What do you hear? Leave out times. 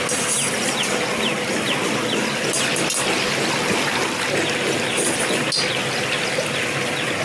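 Puris deep-frying in hot oil in a kadhai: a faint, steady sizzle with a few small crackles.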